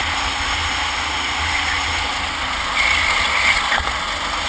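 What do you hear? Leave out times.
Go-kart engine running at racing speed, heard from a camera on the kart.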